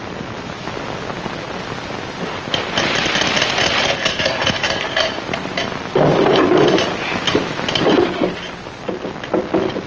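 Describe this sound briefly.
Steady hiss of an old film soundtrack.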